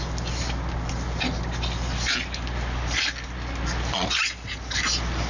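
Dogs whining in short, sharp bursts, about seven times, as they wait for treats, over a steady low hum.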